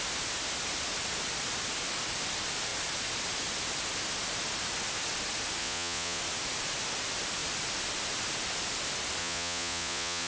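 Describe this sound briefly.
Loud, steady static hiss like white noise, brightest in the treble and unchanging throughout, with no speech heard.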